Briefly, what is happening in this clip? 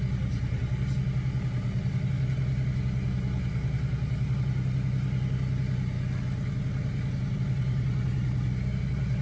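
Aero Commander L-26B's twin piston engines and propellers running at low taxi power, heard from inside the cockpit as a loud, steady low drone with an uneven throb underneath.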